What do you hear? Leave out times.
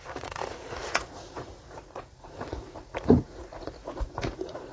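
Close-miked chewing of a crusty pastry.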